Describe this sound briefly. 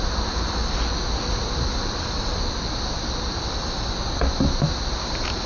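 Steady high-pitched drone of insects.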